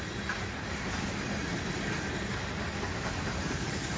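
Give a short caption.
Loaded freight cars of a trash train rolling past close by at steady speed: continuous wheel-on-rail noise, even in level, with clicks as the wheels cross rail joints and faint steel-wheel squeal.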